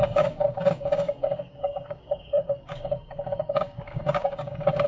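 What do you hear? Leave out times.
Bicycle being ridden on a rough road: irregular rapid clicking and rattling with repeated short squeaks, over a low rumble.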